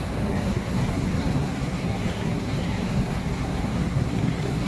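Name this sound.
boat engine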